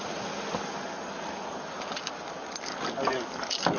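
Steady outdoor hiss on a body-worn camera microphone, with scattered clicks and rustling over the last two seconds and a few faint words near the end.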